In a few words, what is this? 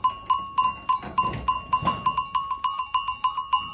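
goat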